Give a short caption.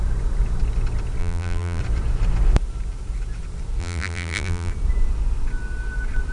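Steady low rumble of a car driving, heard inside the cabin.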